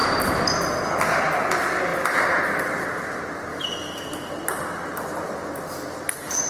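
Table tennis balls clicking off tables and bats, with several short high ringing pings scattered through, over the steady background noise of a large sports hall.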